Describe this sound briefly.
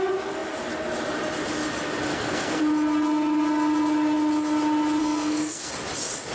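Indian electric locomotive horn sounding three long blasts, the first higher-pitched than the next two, over the steady rumble and clickety-clack of an express train running through the station. Fainter horn notes follow later.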